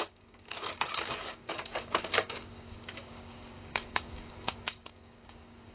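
Hard plastic action figures being handled and pulled out of a clear plastic blister tray: irregular sharp clicks and crinkles of plastic, over a faint steady hum.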